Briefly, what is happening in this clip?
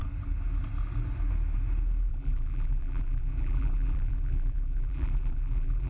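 Airflow rushing over a wing-mounted camera's microphone during hang-glider flight: a steady, loud low rumble of wind noise.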